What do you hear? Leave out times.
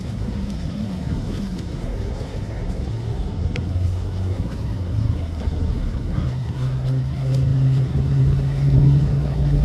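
Low, steady engine hum of a passing motor vehicle, growing gradually louder, with a few faint clicks over it.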